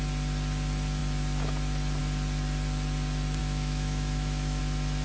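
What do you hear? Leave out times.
Steady electrical hum, several pitches held together, over a constant hiss: the background noise of the sound or recording system with no chanting or speech.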